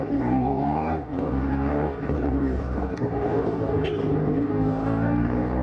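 Yamaha XJ6's inline-four motorcycle engine running as the bike rides slowly through city streets, heard from the rider's helmet. The note is steady, wavers briefly about a second in, then settles again.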